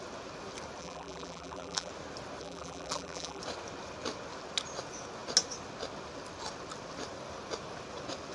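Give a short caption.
Close-up eating sounds: scattered soft, wet clicks and smacks of chewing and of fingers working soaked rice and egg fry, over a faint steady hiss.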